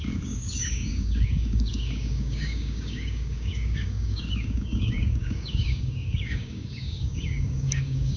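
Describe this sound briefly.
Several birds singing and chirping, many quick downward-sweeping notes overlapping, over a steady low rumble.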